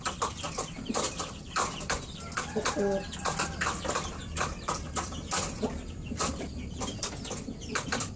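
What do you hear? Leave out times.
Domestic chickens in a pen: a rapid, irregular ticking, like a chick pecking feed from a metal tray.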